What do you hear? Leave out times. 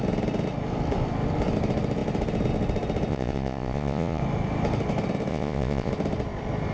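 Dirt bike engine running steadily under way on the road, heard from the rider's seat, its pitch shifting a little with the throttle now and then.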